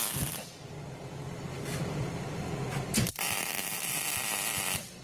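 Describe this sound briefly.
MIG welder running on argon–CO2 mix, laying two short tack welds.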